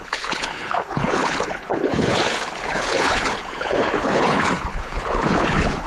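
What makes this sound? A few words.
canoe paddle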